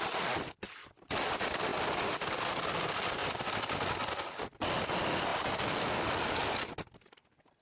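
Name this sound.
jigsaw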